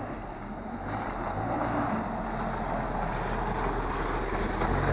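Nissan Terrano 4x4 on mud-terrain tyres driving slowly along a dirt track, its engine running steadily and growing louder as it comes close, loudest about three and a half to four and a half seconds in.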